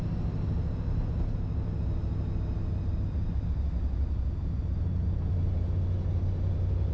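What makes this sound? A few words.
car engine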